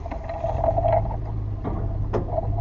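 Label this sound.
tow vehicle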